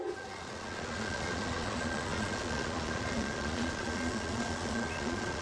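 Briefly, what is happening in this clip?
Freight train led by two GE AC4400CW diesel locomotives sounding its horn in three blasts.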